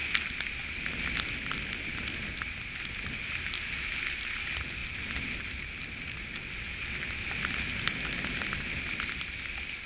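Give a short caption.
Snowboard running through fresh powder snow: a steady hiss with a constant fine crackle of snow spray hitting the camera.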